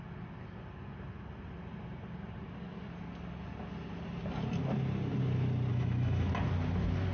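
A low motor-vehicle engine rumble grows louder from about four seconds in and stays loud to the close, over a steady low hum; a single sharp click comes about six seconds in.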